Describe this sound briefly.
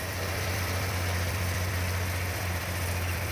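Heavy truck-mounted recovery crane's engine running steadily.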